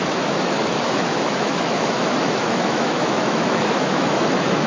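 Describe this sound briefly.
Steady wash of ocean surf breaking on the shore.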